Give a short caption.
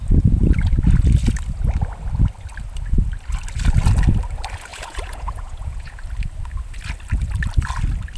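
Bare feet and hands splashing and sloshing through shallow water in uneven bursts.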